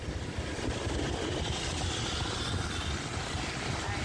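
Riding pillion on a moving motorbike through city traffic: a steady low rumble of wind buffeting the microphone, mixed with the bike's engine and tyre noise and the surrounding scooters.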